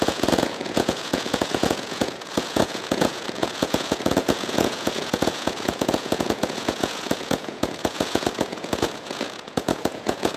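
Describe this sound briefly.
Aerial fireworks going off in a continuous barrage.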